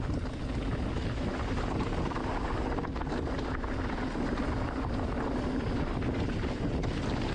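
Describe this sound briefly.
Wind buffeting an action camera's microphone on a mountain bike descending a gravel trail, over the steady noise of tyres rolling on loose stones, with a few short clatters from the bike.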